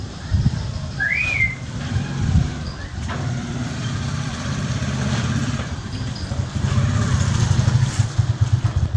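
An engine running steadily, its low throb pulsing evenly and growing clearer in the second half. A single short chirp rises and falls about one and a half seconds in.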